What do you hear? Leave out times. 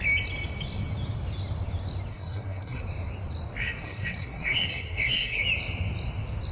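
An insect chirping in a steady, evenly pulsed high tone, with birds chirping over it and a low rumble underneath.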